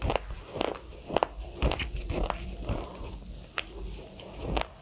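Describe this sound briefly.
Chewing a large mouthful of raw, uncooked rice.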